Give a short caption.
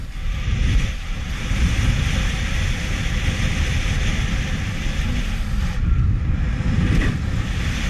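Wind buffeting the microphone over the steady hiss of skis running on groomed snow, with several sharp knocks and clatters as the skis hit and slide terrain-park rails and boxes.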